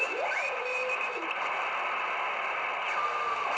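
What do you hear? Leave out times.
Soviet R-250 military communications receiver tuned across the shortwave bands: a steady hiss of static with faint signals and thin whistles that slide up and down in pitch as the tuning knob is turned. The reception is weak because a plain length of wire serves as the antenna.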